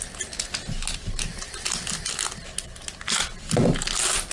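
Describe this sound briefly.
Foil wrapper of a Topps Chrome baseball card pack being torn open and crinkled by hand.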